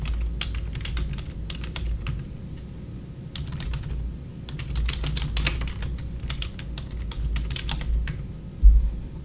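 Typing on a computer keyboard: irregular runs of key clicks, with a low bump near the end.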